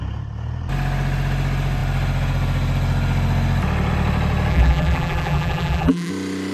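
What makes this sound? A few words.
tractor engine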